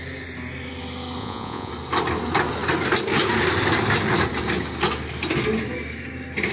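Heavy earthmoving machinery running: a steady low engine hum. From about two seconds in to about six it gets louder, with rough clattering and scraping.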